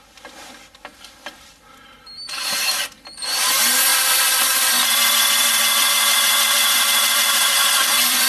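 Cordless drill running in reverse with a left-handed bit, drilling into a broken steel timing cover bolt. There is a brief burst about two and a half seconds in, then a steady run of nearly six seconds that cuts off suddenly, after a few light clicks as the bit is set.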